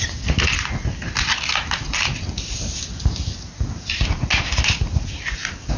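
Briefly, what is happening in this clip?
Tarot cards being gathered up and shuffled by hand: faint, irregular rustles and slides of card stock.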